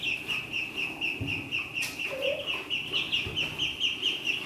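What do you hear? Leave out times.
Ducklings peeping.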